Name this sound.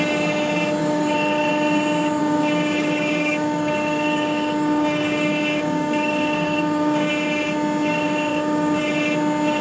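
CNC router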